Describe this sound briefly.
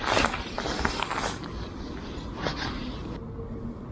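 Wind buffeting the microphone.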